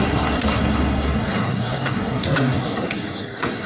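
About half a dozen sharp clicks and small knocks at irregular intervals, from parts being handled inside an open desktop computer case, over a steady low hum.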